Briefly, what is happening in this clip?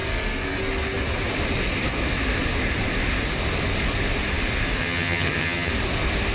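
Steady wind rush over the onboard microphone of a 2008 Honda CBR1000RR sportbike at high speed, with its inline-four engine running underneath.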